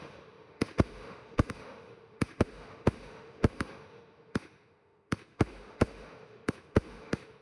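A 36-shot consumer firework cake firing: a quick string of sharp bangs, two or three a second and often in close pairs, as shells launch and burst, with salutes mixed in. A noisy hiss fills the gaps between the bangs.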